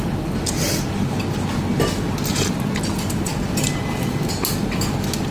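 Someone eating a bowl of ramen: short scattered noisy strokes of noodles being lifted and slurped and utensils moving in the bowl, with one sharp clink of a utensil on the bowl near the end, over a steady low background hum.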